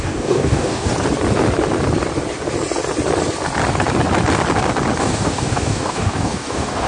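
Wind buffeting the microphone outdoors: a steady low rush that rises and falls.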